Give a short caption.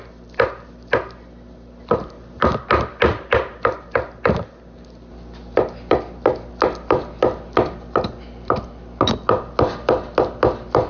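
Chef's knife chopping hard-boiled eggs on a wooden cutting board.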